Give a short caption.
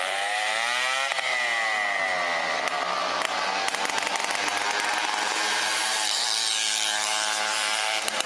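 A moped engine revving and passing close by several times.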